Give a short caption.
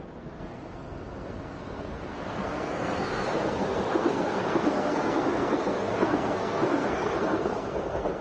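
Pesa Elf (27WEb) electric multiple unit passing by.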